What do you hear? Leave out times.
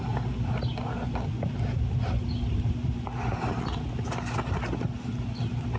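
Newspaper rustling and a pen scratching as it is drawn along a template's edge, over a steady low mechanical hum.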